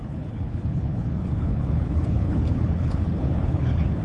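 Piston engines of small propeller-driven Van's RV kit planes running at low taxi power as they roll past, a steady low drone that slowly grows a little louder as they approach.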